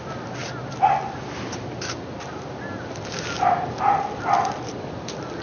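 A dog barking in short single barks: one early, three in quick succession around the middle, and one near the end that falls in pitch.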